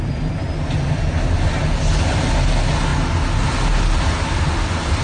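Typhoon wind heard from inside a room: a low steady rumble, with a hiss that swells about two seconds in and faint high whistling.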